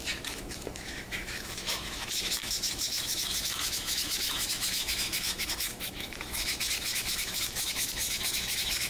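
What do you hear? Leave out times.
320-grit sandpaper rubbed in rapid short strokes across the bottom of wooden Smith & Wesson revolver stocks, truing them flat and smooth. A few light handling clicks come first.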